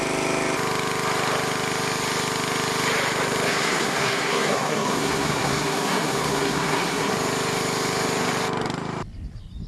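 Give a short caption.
212cc single-cylinder four-stroke gasoline engine running steadily while driving a high-pressure washer pump, with the hiss of the water jet.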